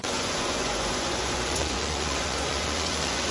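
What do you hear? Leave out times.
A concrete mixer truck discharges ready-mix concrete down its chute into a concrete pump's hopper.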